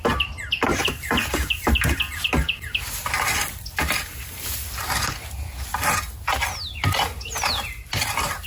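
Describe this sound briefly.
Garden rake tines scraping and scratching through loose compost.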